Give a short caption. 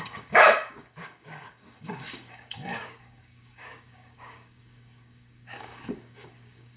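A Labrador and a Giant Schnauzer play-fighting, growling in irregular bouts with short lulls.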